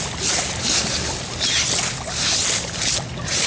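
Dirt being brushed by hand off a stone flagstone: a series of short, hissing brushing strokes, about two a second.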